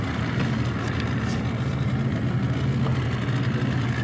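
Motorboat engine idling with a steady low drone.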